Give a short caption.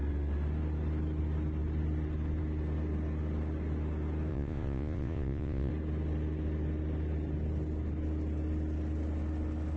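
Yanmar rice transplanter's engine running steadily while the machine drives itself and plants in a flooded paddy.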